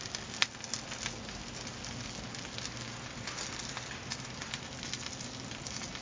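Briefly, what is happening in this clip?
Open fire crackling as cardboard food and beverage boxes burn against a log.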